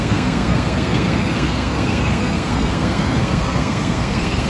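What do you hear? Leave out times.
Steady rushing of the Brandenberger Ache, a fast Alpine mountain river, with a few faint bird chirps above it.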